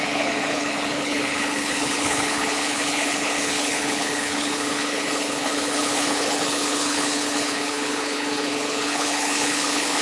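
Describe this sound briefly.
Pressure washer running, its motor and pump holding a steady hum under the hiss of the spray, laying foam on a car. The hiss swells and eases now and then as the lance moves.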